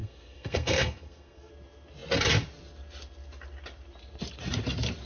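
Rummaging through boxes of car parts: a few short bursts of rustling and clattering, the loudest nearly two and a half seconds in.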